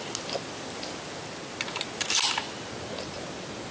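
Metallic clicks from handling a Benelli Super 90 semi-automatic 12-gauge shotgun as it is reloaded. A few light clicks come first, then a short run of clicks and one sharp click about two and a half seconds in.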